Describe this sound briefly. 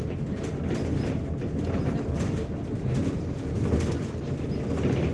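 Inside a MAZ 105 articulated city bus under way: steady engine and drivetrain drone with road rumble. Short knocks and rattles from the body come through it.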